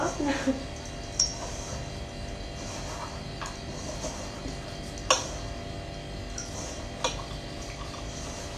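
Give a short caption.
Hands kneading dough in a stainless steel mixing bowl, with a few sharp clicks against the bowl.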